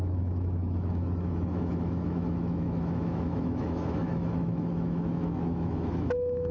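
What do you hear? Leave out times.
Turboprop airliner cabin noise heard from a seat beside the propeller: the engines and propellers drone steadily with a deep, even hum.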